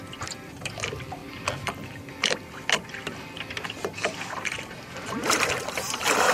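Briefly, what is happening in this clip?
Lake water lapping and splashing around people wading, with many small scattered splashes.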